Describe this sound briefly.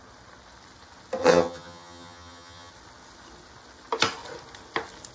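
Cubed lamb simmering in water in an electric skillet, a steady bubbling sizzle, with five clunks of the lid and a wooden spoon against the pan as the meat is stirred.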